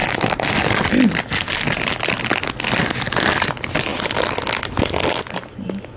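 Clear plastic bag of wax melts crinkling and crackling as it is handled and a wax melt piece is taken out. The crackling stops shortly before the end.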